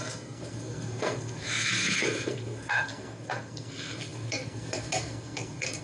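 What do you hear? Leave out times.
Steel serving spoon clinking and scraping against the metal pressure cooker pot and a plate as cooked biryani rice is scooped out and served: a string of sharp clinks.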